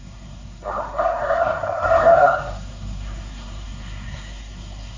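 A rooster crows once, loud, starting about a second in and lasting about two seconds. Under it runs the steady low hum of a refrigerator compressor working as an air compressor, pumping up its tank.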